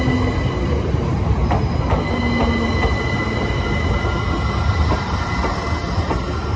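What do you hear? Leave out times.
A Great Northern Class 387 electric multiple unit passing close by: its wheels rumble and click over the rails.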